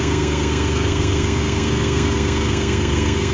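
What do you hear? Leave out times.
Supermarine Spitfire's Rolls-Royce Merlin V12 engine running at steady, unchanging power in flight, with a constant rush of air over the airframe.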